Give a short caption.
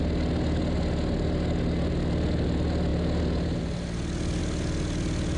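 Steady drone of the T-28 Trojan's piston engine and propeller, heard from inside its cockpit.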